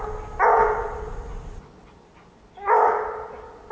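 Bluetick coonhound barking at a squirrel up a tree: three short barks, the second and third after a quiet gap, each fading away.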